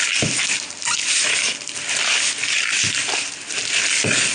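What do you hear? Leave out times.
Hands kneading soft butter and icing sugar in a plastic bowl: irregular squishing and rubbing, with a few knocks of hand against the bowl.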